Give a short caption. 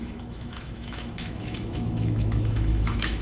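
A small cardboard box being pulled and torn open by hand: scattered clicks, scrapes and rustles of card, with a few sharper snaps.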